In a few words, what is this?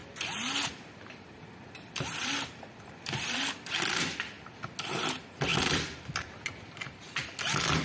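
electric screwdriver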